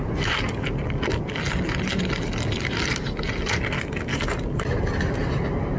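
Thin plastic bag of eggshells being handled, with faint rustling and a few short sharp knocks; the loudest knock comes about a second in.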